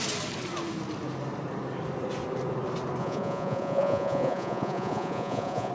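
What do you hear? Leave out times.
An engine running and revving up and down in pitch, not close by.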